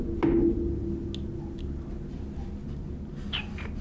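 Two sharp knocks of something hard tapped or set down, about half a second apart, the second ringing briefly; then a few faint ticks.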